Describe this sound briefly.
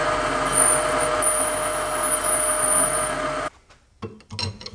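Metal shaping of a brass knife guard in several takes: a loud stretch of cutting noise.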